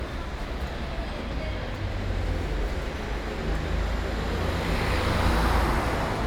Ascolto il tuo cuore, città. I listen to your heart, city. Several chapters **SCROLL DOWN FOR ALL RECORDINGS ** - Morning (far) walk AR with break in the time of COVID19 Soundwalk
"Morning (far) walk AR with break in the time of COVID19" Soundwalk
Chapter CXVIII of Ascolto il tuo cuore, città. I listen to your heart, city
Thursday, July 16th, 2020. Walk to a (former borderline far) destination. Round trip where the two audio files are joined in a single file separated by a silence of 7 seconds.
first path: beginning at 11:13 a.m. end at 11:41 a.m., duration 27’42”
second path: beginning at 11:57 p.m. end al 00:30 p.m., duration 33’00”
Total duration of recording: 01:00:49
As binaural recording is suggested headphones listening.
Both paths are associated with synchronized GPS track recorded in the (kmz, kml, gpx) files downloadable here:
first path:
second path:
Go to Chapter LX, Wednesday, April 29th, 2020: same path and similar hours.
Torino, Piemonte, Italia, 16 July 2020, ~11:00